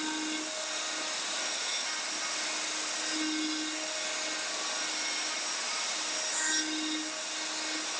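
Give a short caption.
A Bosch compact router, used as the spindle of a CNC machine, cutting through plywood, mixed with the steady rush of a shop vacuum hose held at the bit.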